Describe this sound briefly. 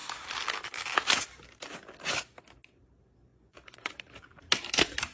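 Small cosmetic and toy packaging being handled and unwrapped close to the microphone: bursts of paper and plastic crinkling and tearing, with scattered light clicks between them.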